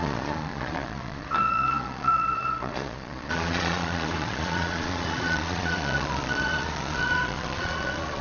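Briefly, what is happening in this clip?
Forklift engine running and revving as it loads lumber onto a flatbed trailer.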